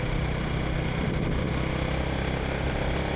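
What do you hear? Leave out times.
Honda C90's small single-cylinder four-stroke engine running at a steady cruise, with a few short loud clatters along the way.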